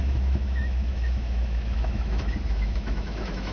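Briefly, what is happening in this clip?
Nissan Hardbody pickup on a bumpy dirt road, heard from inside the cab.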